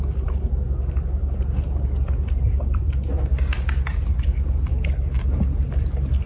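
Simmental calf drinking from a plastic bucket: irregular wet slurps and mouth clicks, over a steady low rumble.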